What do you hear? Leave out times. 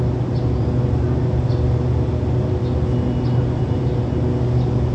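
Steady drone of a stationary diesel passenger train idling at the platform: the engines and carriage air-conditioning running with a constant low hum.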